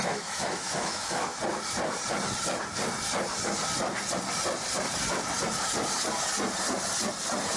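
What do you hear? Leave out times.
BR Standard Class 5 4-6-0 steam locomotive 73129, with Caprotti valve gear, working a passenger train past.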